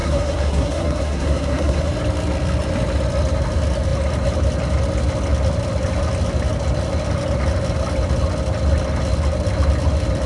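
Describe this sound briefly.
Aquarium pump running.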